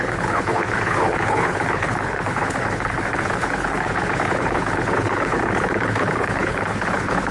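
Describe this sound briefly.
Recorded roar of the Saturn V rocket climbing after liftoff: a steady, dense rumbling noise with no treble, faint voices now and then beneath it.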